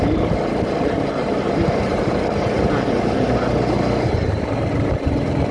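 Motorcycle riding along at a steady pace: a steady engine hum under a constant rush of wind on the microphone.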